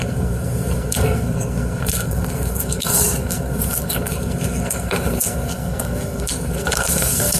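Close-miked chewing and mouth noises of a person eating, with scattered sharp clicks and a denser crackly stretch near the end.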